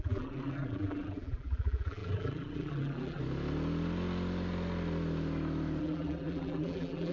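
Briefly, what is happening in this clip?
Kawasaki ATV engine running under way.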